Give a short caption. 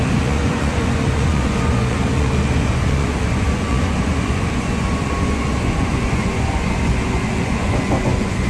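Class 465/1 Networker electric train heard from inside the passenger saloon. The traction motors whine in several tones that fall slowly in pitch as the train slows from about 64 to 40 mph, over steady wheel-and-rail rumble.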